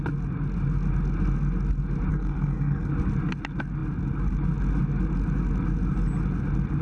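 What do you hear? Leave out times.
Steady, loud wind rush on the microphone of a camera riding on a road bicycle at about 27 mph, heaviest in the low rumble.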